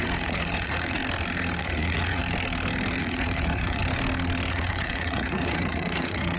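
Mountain-coaster sled running along its track: a steady mechanical drone with a few constant low tones and a continuous rattle.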